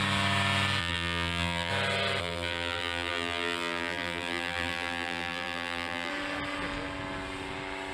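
Paramotor trike's engine and propeller running at full power through the takeoff, a steady drone that grows fainter as the trike climbs away.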